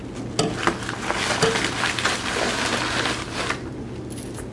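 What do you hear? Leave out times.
Paper bag rustling and small glass bottles clinking as they are handled and set down, with many sharp clicks through the rustle.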